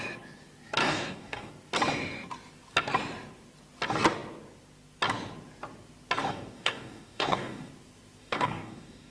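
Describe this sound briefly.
Wooden staffs knocked on a stage floor.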